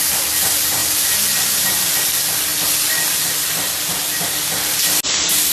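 Oil sizzling steadily around hilsa fish steaks and eggplant slices shallow-frying on a large flat iron griddle. The sizzle cuts out for a moment about five seconds in.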